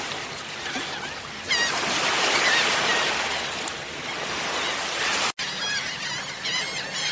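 Birds calling with short repeated chirps over a steady outdoor hiss; the hiss swells for a few seconds about one and a half seconds in, and the sound cuts out for an instant a little before the end, after which a quick run of chirps follows.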